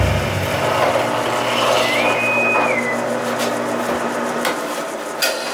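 Benchtop drill press motor running steadily, its bit spinning freely just after boring through a wooden handle. A brief high whine rises and falls about one and a half seconds in, and a couple of light clicks come near the end.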